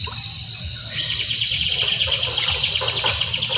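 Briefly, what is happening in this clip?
Water splashing and dripping as a wet nylon cast net is hauled up out of a river, in irregular splashes.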